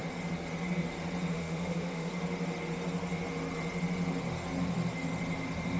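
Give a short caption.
Steady low mechanical hum made of several constant tones.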